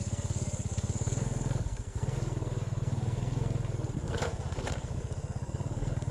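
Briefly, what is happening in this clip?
Motorcycle engine running as it is ridden along a dirt road, with a few sharp knocks scattered through.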